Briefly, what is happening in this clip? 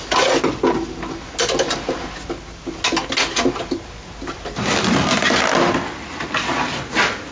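Workshop handling noises.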